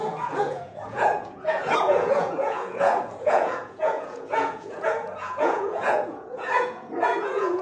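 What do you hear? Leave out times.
Many dogs barking continuously in a shelter kennel block, the barks overlapping one another without a break.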